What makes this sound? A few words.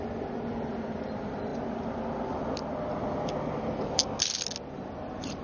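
stream water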